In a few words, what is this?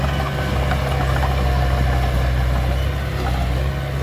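bulldozer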